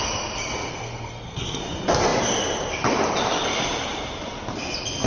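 Badminton rally: rackets hitting the shuttlecock several times, sharp hits about a second apart, with short high squeaks from players' shoes on the court, echoing in a large hall.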